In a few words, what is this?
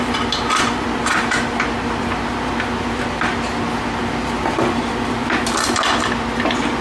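skate hardware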